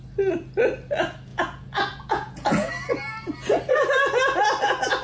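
A woman laughing heartily in short repeated bursts, turning higher-pitched and more sustained about halfway through.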